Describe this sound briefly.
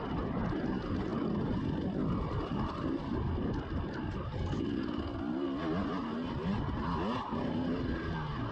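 KTM 300 EXC's single-cylinder two-stroke engine running under way on a dirt trail, the revs rising and falling repeatedly.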